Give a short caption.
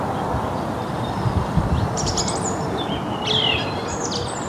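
Songbirds singing: scattered short high chirps.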